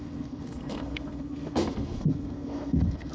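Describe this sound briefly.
A steady hum runs under a few knocks against the boat's metal hull.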